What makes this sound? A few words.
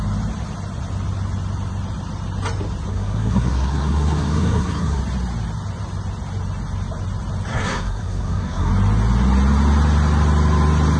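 diesel engine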